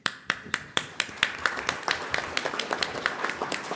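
Conference audience applauding. It starts with one person's evenly spaced claps, about four a second, and fills out into steady applause from several people.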